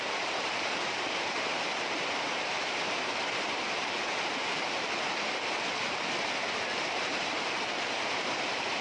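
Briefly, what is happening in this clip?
Floodwater rushing across a road in a steady torrent.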